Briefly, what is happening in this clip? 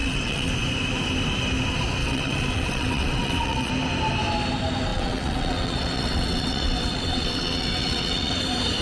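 Seoul Subway Line 4 train pulling into the station behind platform screen doors: a steady rumble of wheels on rail.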